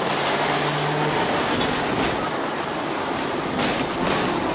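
Hong Kong double-decker electric tram running along the street, heard from on board: steady wheel-on-rail rumble and wind noise. A low motor hum sounds for about the first second, and there are a few light rail clacks later.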